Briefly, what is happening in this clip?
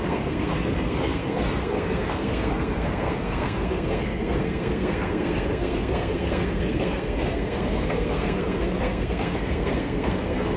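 New York City subway 7 train of R188 cars rolling past at close range: a steady loud rumble with wheels clattering over rail joints.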